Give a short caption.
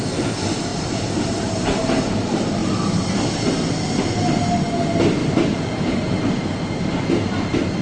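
Keikyu 1000 series electric train running.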